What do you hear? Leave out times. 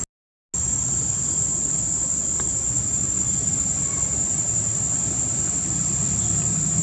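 Steady high-pitched insect drone over a low steady hum.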